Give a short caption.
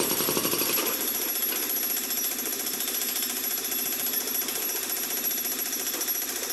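Hydraulic breaker on a John Deere 50D compact excavator hammering concrete: the chisel pounds rapidly and without a break, with the machine's engine running under it.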